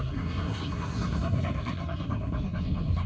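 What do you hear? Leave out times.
A puppy panting with her mouth open, a steady run of quick, even breaths, the owner expecting that she will want water next.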